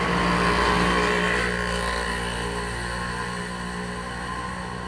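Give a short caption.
Street traffic: motor vehicles pass, their engines swelling and fading several times.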